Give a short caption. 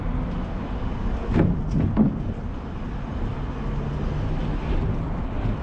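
Steady wind rush and rumble on the microphone of a bicycle-mounted camera as the bike rolls over paving.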